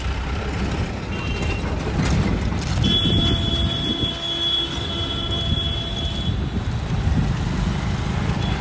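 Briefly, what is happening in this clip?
Busy street traffic: engines running under a continuous rumble, with vehicle horns sounding several times.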